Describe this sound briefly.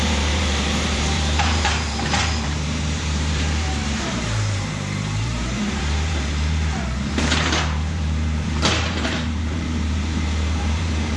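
An engine running steadily, with several sharp metallic clanks.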